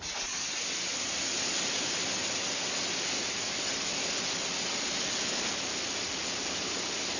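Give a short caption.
Large radial aircraft engine on a test stand, turning a four-bladed propeller.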